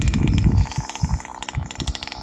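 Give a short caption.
Large-scale RC dragster's small two-stroke gas engine being blipped, its pitch rising and falling over and over.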